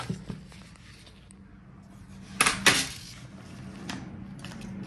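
Laptop parts being handled on a bench as the display assembly is separated from the palmrest: a sharp click at the start, then two quick hard knocks of plastic and metal on the table about halfway through, and a lighter knock a little later.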